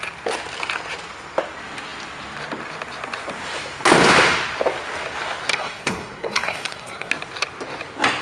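A 1972 Chevrolet Corvette's door shut with one solid thump about three and a half seconds in. Lighter clicks and knocks come before and after it.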